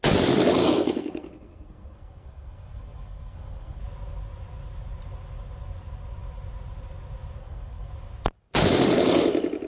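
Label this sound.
revolver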